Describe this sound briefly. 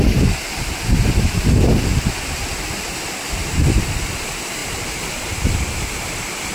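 Water of Güney Waterfall pouring down a cliff: a steady rushing hiss, with wind buffeting the microphone in irregular low gusts.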